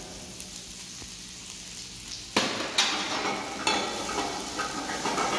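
Chopped garlic and celery frying in olive oil in a stainless steel pan. The sizzle jumps suddenly louder about two and a half seconds in as the chopped celery goes into the hot oil, and a metal spoon knocks and scrapes against the pan as it is stirred.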